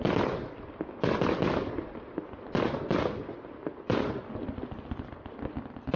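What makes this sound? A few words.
fireworks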